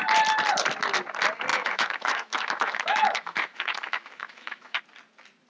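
Audience applauding, with a few voices calling out over the clapping; the applause thins out and stops about five and a half seconds in.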